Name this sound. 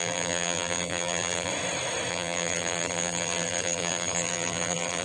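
motor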